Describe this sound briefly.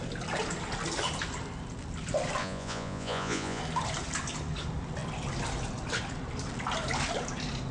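Paddle strokes from a kayak's cut-down oars: water splashing and dripping off the blades, echoing in a concrete culvert.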